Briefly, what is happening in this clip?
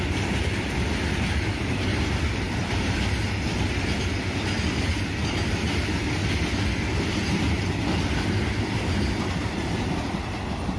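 Freight train of BCNA covered wagons hauled by twin WAP-4 electric locomotives running past.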